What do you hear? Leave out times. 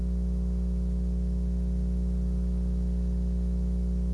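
Steady low electrical hum made of several constant tones and nothing else, typical of mains hum on an audio line.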